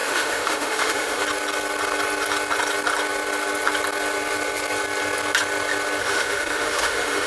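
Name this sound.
electric motor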